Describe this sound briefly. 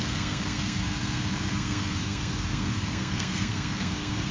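Pappadom frying in a shallow pan of hot oil, sizzling steadily, over a steady low rumble with a constant hum underneath.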